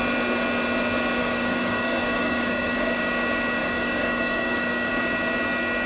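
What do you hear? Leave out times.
Steady electric hum and whine from a JR 115-series electric train standing at the platform, several fixed tones from its onboard equipment running.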